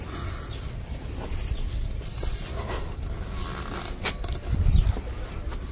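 Rustling and scraping of a handheld phone being carried while someone walks, with a few sharp clicks and some soft footfalls near the end.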